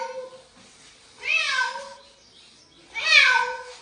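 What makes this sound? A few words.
cat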